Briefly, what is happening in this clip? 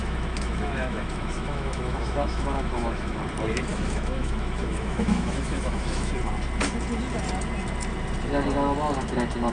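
Steady low hum inside a standing JR West 221 series electric train, heard from behind the cab, with low voices and a few sharp knocks.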